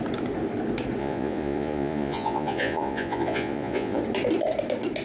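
A spoon clicking and clinking against a jar and a bowl as mayonnaise is scooped out, with a cluster of quick clicks near the end. Under it runs the steady whir of a kitchen range hood fan.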